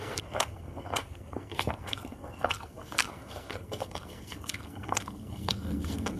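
Close-up eating sounds: fingers mixing and squeezing rice with chicken curry on a metal plate, and chewing, heard as a string of irregular small wet clicks and crunches.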